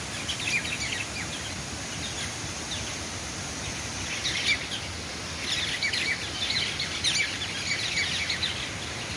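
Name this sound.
bird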